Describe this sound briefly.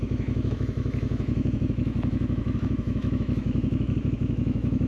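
Motorcycle engine idling steadily while the bike stands still, with a couple of faint clicks late on.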